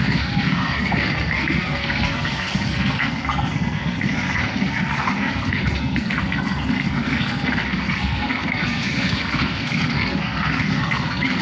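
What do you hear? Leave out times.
Steady hiss and rush of a commercial wok station: spare ribs deep-frying in a wok of oil over a gas burner, with a tap running water into a pot at the back of the range.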